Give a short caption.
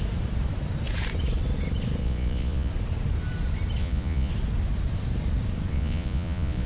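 Outdoor riverside ambience: a steady high-pitched insect drone over a low rumble of wind, with three short rising chirps.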